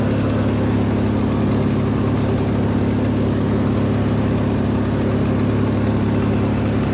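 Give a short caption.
A Stihl top-handle chainsaw revving up and down in short blips over a steady engine drone.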